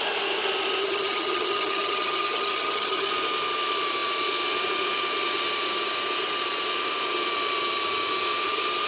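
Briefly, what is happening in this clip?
Belt sander running steadily with a constant whine, sanding the curved saw-cut edge of the deck boards back to the marked line to take out the spots where the cut strayed.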